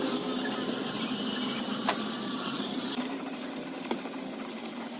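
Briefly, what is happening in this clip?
Metal fabrication noise from tools working sheet steel for a large tank, steady and rasping.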